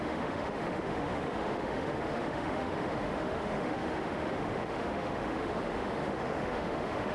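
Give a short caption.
Steady rush of airflow and propeller noise from the onboard camera of a Skyshadow S800 FPV flying wing in cruising flight, even and unbroken throughout.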